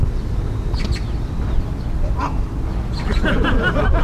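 Futsal players shouting and calling to each other on the pitch: a few short calls early, then several voices overlapping from about three seconds in, over a low steady rumble.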